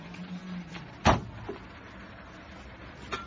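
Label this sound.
car engine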